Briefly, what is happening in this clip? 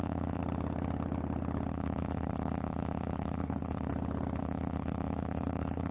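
Harley-Davidson Forty-Eight's air-cooled 1200 cc V-twin running loud through Vance and Hines pipes while riding.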